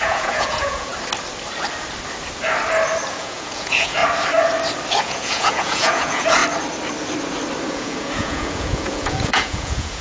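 Kuvasz dogs at play, giving short whimpers and yips, several in a row, with scattered small clicks and one sharp click near the end.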